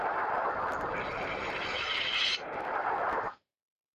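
An audio sample time-stretched in Ableton Live's Texture warp mode: a grainy wash of noise with no clear pitch. A brighter hiss joins it for about a second and a half midway, and the whole sound cuts off suddenly near the end.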